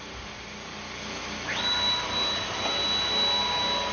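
CNC router axis drive motors whining as the spindle head jogs across the table: a high steady whine comes in about two seconds in, rising quickly to pitch and then holding. Underneath runs the steady hum of the small vacuum compressor holding the aluminium plate down.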